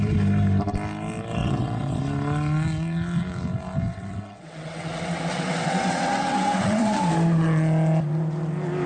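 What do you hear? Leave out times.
Rally cars driven flat out on a tarmac stage, one after another. Their engines rev high and their pitch rises and falls sharply as they shift gears and brake into bends, with abrupt changes where one car's pass gives way to the next.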